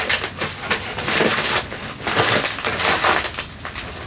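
Mailer bag rustling and crinkling in irregular bursts as it is handled and pulled at by hand.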